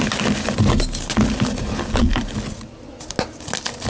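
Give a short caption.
Soft blocks of gym chalk crushed and crumbled in the hands: dense, irregular crunching and crackling as the blocks break apart into crumbs and powder.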